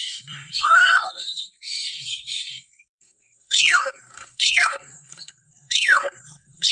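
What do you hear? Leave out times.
Hill myna calling. It starts with a few harsh raspy notes.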